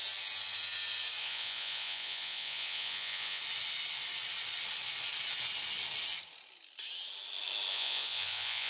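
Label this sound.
angle grinder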